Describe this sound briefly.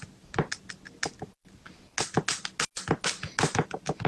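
Quick, irregular run of sharp finger taps and clicks, like typing or tapping on a hard surface close to the microphone.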